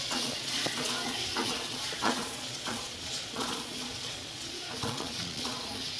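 Chopped garlic sizzling gently in hot oil in a metal kadai, with a wooden spatula scraping and stirring it round the pan in repeated short strokes, the garlic frying on low flame until golden brown.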